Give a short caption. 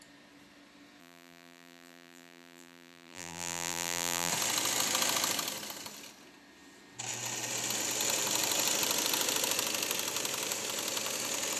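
Vigorelli Robot electric sewing machine sewing a stitch on fabric in two runs.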